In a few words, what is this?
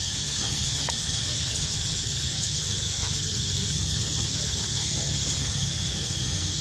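insects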